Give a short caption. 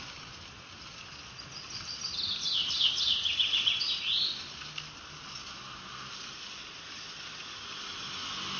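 Street ambience heard from a moving bicycle.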